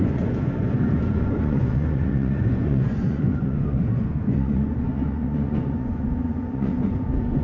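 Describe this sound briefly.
KiHa E130 diesel railcar running under power, its engine's steady drone heard from inside the car with the clatter of wheels over rail joints.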